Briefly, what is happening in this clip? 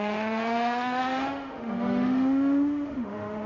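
Lotus Exige 410 Sport's supercharged V6 revving hard through the gears at racing speed: the engine pitch climbs through each gear and drops sharply at each upshift, with falling sweeps as the car passes by and slows for corners.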